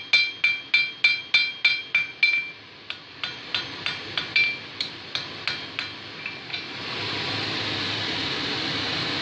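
Blacksmith's hammer striking red-hot steel on an anvil, about three blows a second with a bright ringing from the anvil, then after a short pause lighter, quieter blows. About seven seconds in, a steady rushing noise from the forge fire and its air blower takes over.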